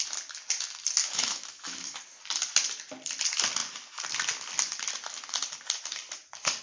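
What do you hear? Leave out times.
Plastic and foil chocolate-bar wrappers crinkling as they are handled and torn open.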